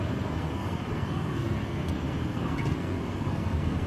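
Steady low vehicle rumble, even throughout with no distinct knocks or changes.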